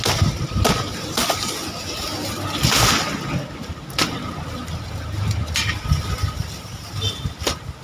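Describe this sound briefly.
Hand sickle cutting through elephant grass stalks.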